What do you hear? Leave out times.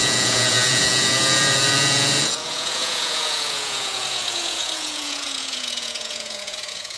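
Corded angle grinder with a cut-off wheel cutting into a rust-seized nut and bolt on a steel mower deck, splitting the nut. The motor note drops under the load of the cut.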